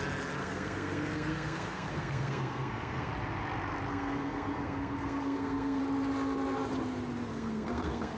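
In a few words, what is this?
race car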